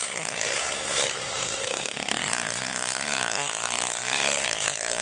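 Sidecarcross outfits' motocross engines revving on the track. The engine pitch rises and falls about halfway through, over the steady noise of the machines.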